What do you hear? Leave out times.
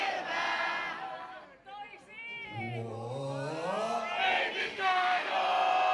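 A man's amplified voice giving long wordless shouted calls that glide up in pitch, over crowd noise.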